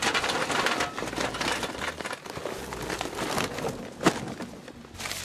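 Sheets of newspaper being crumpled and rustled by hand, packed under a charcoal chimney starter, as a dense crackle. There is a single sharp knock about four seconds in.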